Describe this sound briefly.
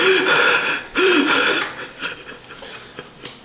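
A man gasping and breathing hard in distress, with short strained voiced sounds mixed in.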